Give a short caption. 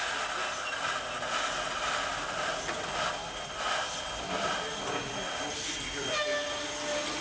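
Steam hissing steadily from Canadian National 2-6-0 steam locomotive #89 as it runs.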